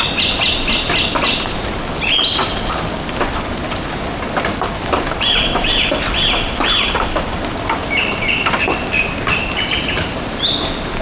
Nad Závěrkou, Praha, Czechia - Morning Rain and Birds from my Window
A dawn recording of birds and rain from my window overlooking a wooded park. The park is home to many doves, jays, magpies and numerous kinds of little birds I don’t know the names of.